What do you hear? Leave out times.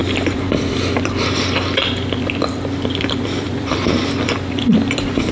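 Close-miked mouth sounds of a person chewing bread topped with raw honeycomb: sticky smacks and sharp clicks, irregular throughout.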